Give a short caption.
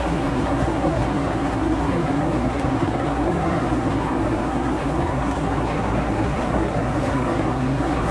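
Steady in-flight cabin noise of a Boeing 767 airliner, with indistinct voices under it.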